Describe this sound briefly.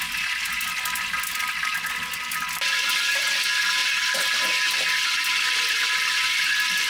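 Open wood fire burning under a pan of oil and kettles.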